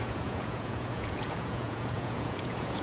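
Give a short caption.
Swollen, fast-running river rapids rushing steadily, with wind buffeting the microphone.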